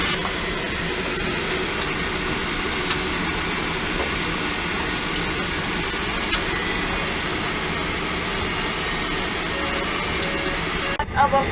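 Steady hiss of a Boeing 737-800's cabin air system at the gate, with a faint murmur of passengers' voices under it. Near the end the hiss breaks off and a few sharp knocks follow.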